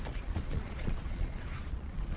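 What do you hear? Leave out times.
Wind rumbling on the microphone and sea water around a small open fishing boat, with scattered knocks and clatters as lobster and crab pots are handled on deck.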